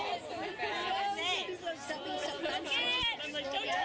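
Spectators chattering, several voices talking over one another close by.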